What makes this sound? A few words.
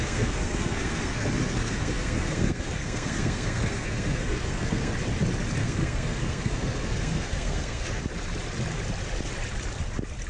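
water splashing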